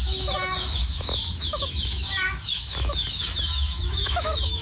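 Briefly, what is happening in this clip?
A group of baby parrots calling together.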